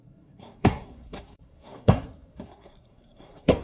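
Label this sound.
ball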